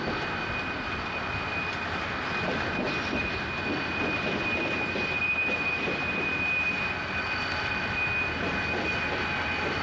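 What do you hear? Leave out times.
Union Pacific freight train rolling past.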